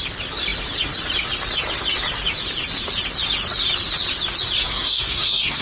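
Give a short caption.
A large flock of day-old chicks peeping together in a brooder.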